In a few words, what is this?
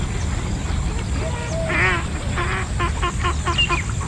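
animal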